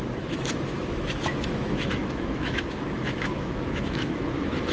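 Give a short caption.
A small kitchen knife cutting through a peeled banana held in the palm: a series of soft, separate clicks as the blade goes through each slice.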